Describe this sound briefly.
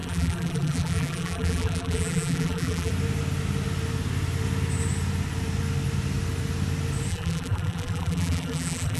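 Steady low mechanical hum, like an engine or motor running, throughout.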